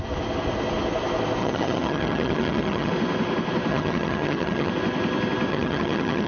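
Steady aircraft engine drone heard from inside the cabin, a continuous noise with a few steady whining tones running through it. The high hiss drops a little about two seconds in.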